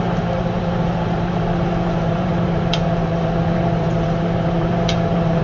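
A steady low kitchen hum with a faint hiss, broken by two light clicks of a metal spoon against the clay pot, about three and five seconds in.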